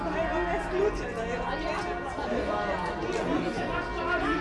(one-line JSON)
{"title": "Partizanska cesta, Maribor, Slowenia - yard ambience, kids, 6pm bells", "date": "2017-03-30 18:00:00", "description": "kids and parents waiting in front of a house, other kids come & go. 6pm church bells\n(Sony PCM D50, Primo EM172)", "latitude": "46.56", "longitude": "15.65", "altitude": "276", "timezone": "Europe/Ljubljana"}